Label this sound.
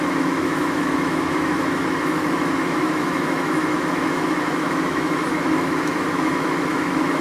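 milling machine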